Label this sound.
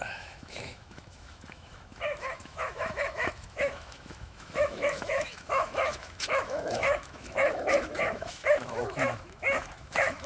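dog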